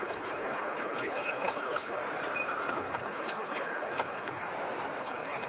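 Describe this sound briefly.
Running noise of a small narrow-gauge steam train heard from its open carriage: a steady rumble with irregular clicks of the wheels over the rail joints and a few short high squeaks from the wheels.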